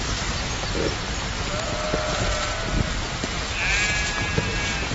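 Sheep bleating: two long drawn-out bleats, the second higher-pitched than the first, over steady wind noise and a few scattered footfalls on the grass and rock.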